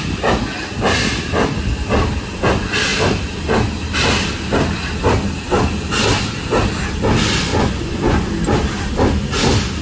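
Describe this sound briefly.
Steam locomotive working, its exhaust chuffing in regular beats over a constant hiss of steam, the beats coming closer together as it gathers speed.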